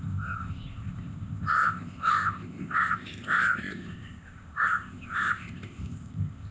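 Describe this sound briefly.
Crows cawing.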